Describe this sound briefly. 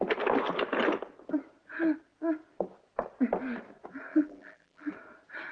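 A woman gasping and wheezing for breath in short, strained, voiced gasps one after another, as if choking.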